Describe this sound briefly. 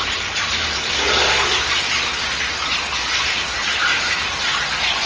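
Antifreeze coolant poured steadily from a jug into a Ford 800 tractor's new radiator, filling the cooling system.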